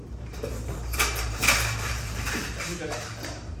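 Gold metal tube sections of a collapsible balloon-arch frame clinking and knocking together as they are lifted out of a cardboard box and gathered up. There are a few sharp clacks, the loudest a little under two seconds in.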